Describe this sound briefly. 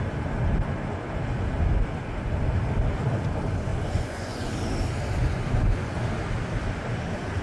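Gusty wind buffeting the microphone over road rumble while riding along a street, with a few louder bumps.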